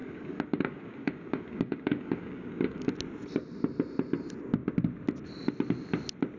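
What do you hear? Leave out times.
Aerial fireworks display.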